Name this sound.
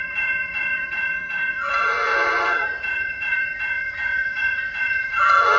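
train horn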